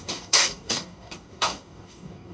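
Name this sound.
handling noise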